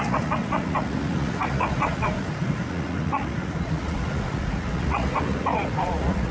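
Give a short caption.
Bangkok fighting rooster clucking in short calls throughout.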